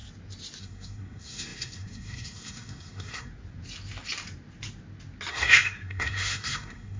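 Paper sticker cards being handled: a stack of thin card sheets shuffled and rubbed against each other in many short soft scrapes, with a louder rustle about five seconds in.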